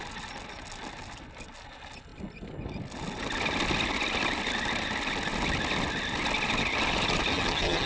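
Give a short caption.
Onboard sound of a 4x4 electric RC car driving over a sandy, stony beach: its motor and gearbox whine while the wheels and body shell rattle.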